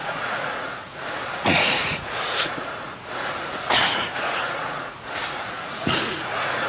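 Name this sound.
breathing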